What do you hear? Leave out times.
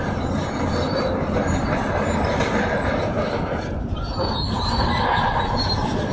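Shantui DH17C2 tracked bulldozer working, its diesel engine running under load while the steel tracks squeal and clank. The noise stays loud and steady, easing briefly a few times.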